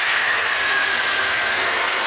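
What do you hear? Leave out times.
Large jet airliner passing close.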